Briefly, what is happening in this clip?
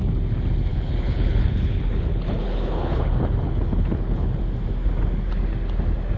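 Strong wind buffeting the microphone over waves breaking and washing on the rocks, a steady loud rumble.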